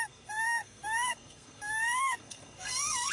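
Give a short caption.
Baby macaque crying: a few short shrill squeaks.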